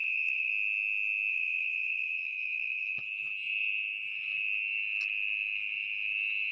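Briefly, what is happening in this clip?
Mole cricket singing from its burrow.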